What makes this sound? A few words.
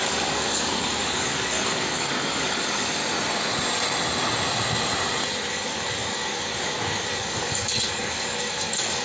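TIG welder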